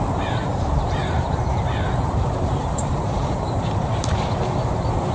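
Steady low wind rumble on the microphone with faint bird calls, and one sharp knock a little over three and a half seconds in.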